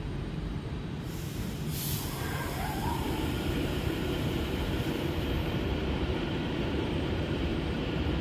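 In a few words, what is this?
train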